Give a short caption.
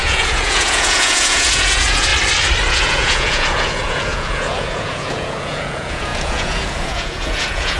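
Turbine-powered radio-controlled model jet flying past.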